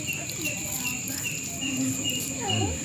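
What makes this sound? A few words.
cricket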